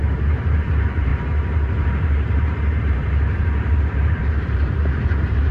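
Ocean-going tug under way: a loud, steady low rumble from its engines and propeller wash, with rushing water and wind over the open stern deck.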